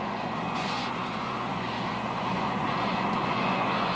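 Steady roar of aircraft engines, growing slightly louder toward the end, with a short hiss about a second in.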